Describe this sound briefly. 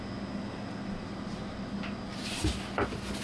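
Metal baking tray handled in a deck oven.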